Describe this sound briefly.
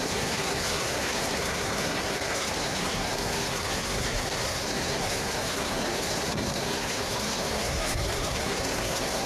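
Heavy rain falling steadily on a pomegranate tree's leaves and the ground, a dense even hiss of drops.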